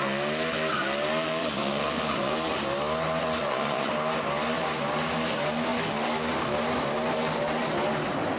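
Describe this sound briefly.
A superbike engine running and revving amid loud street traffic.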